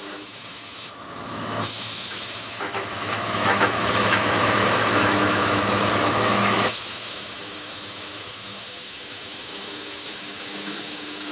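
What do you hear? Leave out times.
Bridgeport 4-axis CNC mill with its cutter spinning through a laminated wood plinth. The sound is a steady loud hiss with faint humming tones from the spindle.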